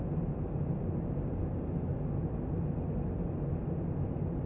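Steady low rumble of a jet airliner passing overhead.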